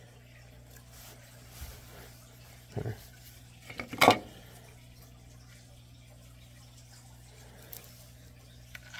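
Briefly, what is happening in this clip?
Small clicks and knocks of clipper parts being handled and pressed into place.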